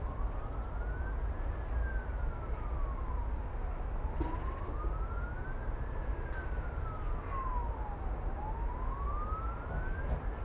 Teofila Mateckiego, balcony - fox chase
first 3 or so minutes - two male foxes chasing each other on a field, fighting over a female. at some point they got tired for a while and situation on the field got quiet. scared deer got back to nibbling dead leaves, wild hogs laid down. sound of the morning city, coffee making, usual traffic. (roland r-07)
województwo wielkopolskie, Polska, 18 January 2020, 09:05